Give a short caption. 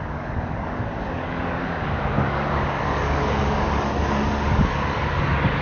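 A motor vehicle passing close by.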